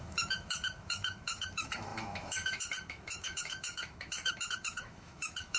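A squeaky toy squeezed again and again: high-pitched squeaks in quick runs of about six a second, with short breaks between the runs.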